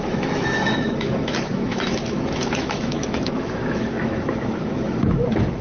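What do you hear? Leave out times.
Dry oat and grain flakes pattering into glass cups, over a steady hum.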